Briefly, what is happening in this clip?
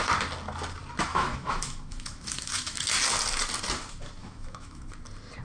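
Plastic wrapping of Upper Deck hockey card boxes and packs being torn open and crinkled by hand, with repeated irregular bursts of tearing and rustling.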